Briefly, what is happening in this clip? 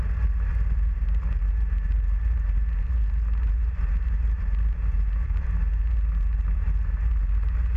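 Snowmobile running steadily along a trail, with a high whine that wavers a little in pitch over a deep, steady rumble.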